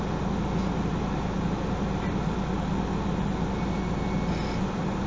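MAN NG 363 articulated city bus running steadily, heard from inside the passenger cabin: an even low engine drone mixed with road and running noise.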